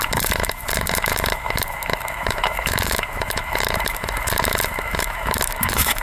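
Hokk skis sliding and scraping through deep snow while being pulled along at speed: an irregular run of scrapes, crackles and knocks, with a few louder jolts.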